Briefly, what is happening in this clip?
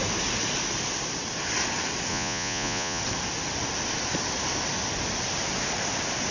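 Heavy ocean surf.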